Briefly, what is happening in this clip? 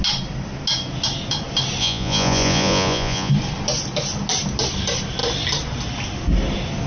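Electric clothes iron being pressed and moved over cotton fabric on a table to fuse a collar piece.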